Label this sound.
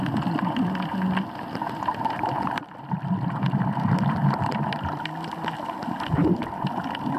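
underwater water noise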